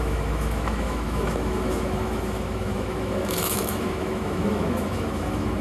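Steady low rumble with a faint hum, and a brief rustle a little past halfway.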